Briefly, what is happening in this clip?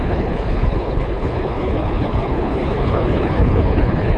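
Surf breaking and washing on a sandy beach, a steady rushing noise.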